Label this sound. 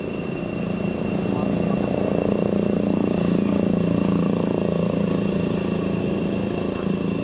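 insects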